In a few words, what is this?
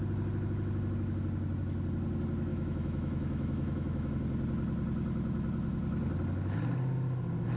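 car engine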